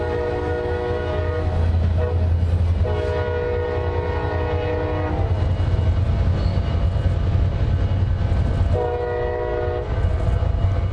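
Freight train rolling past with a steady low rumble of wheels on rail, while the lead locomotive's air horn blows two long blasts and then, after a pause, a short one: the opening of the long-long-short-long grade-crossing signal.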